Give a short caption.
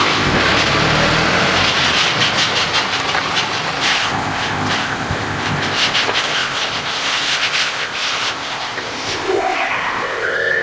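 Garbage truck driving slowly off.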